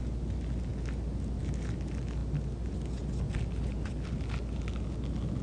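Wooden spoon scraping the seeds and stringy pulp out of a halved, microwave-softened kabocha squash: scattered small wet clicks and crackles over a low steady hum.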